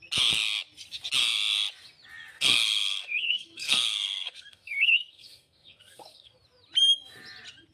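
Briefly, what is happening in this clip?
Caged parrots calling.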